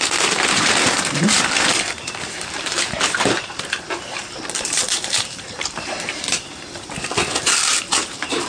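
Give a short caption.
People eating with their hands from banana leaves: chewing and mouth noises.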